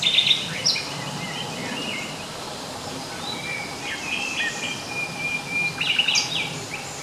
Frouzins, France - Birdsongs, wetland area Bidot park
Birdsongs in wetland area.